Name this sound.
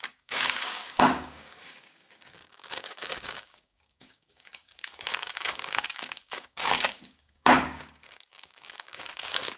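plastic bag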